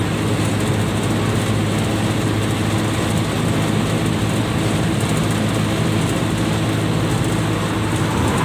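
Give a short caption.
Steady engine hum and road noise heard from inside a van's cabin while cruising on a highway.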